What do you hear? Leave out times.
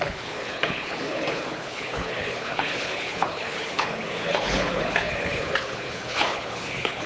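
Indistinct voices, with scattered knocks and footsteps, inside a stone building.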